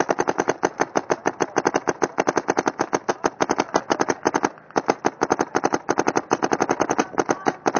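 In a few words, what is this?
paintball marker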